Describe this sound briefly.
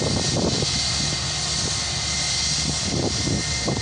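Airbus A319 jet engines running up to takeoff power on its takeoff roll.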